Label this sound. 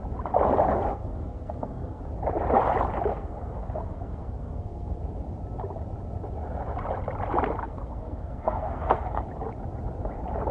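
water splash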